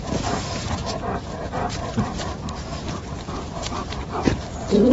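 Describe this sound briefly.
Small dogs play-fighting.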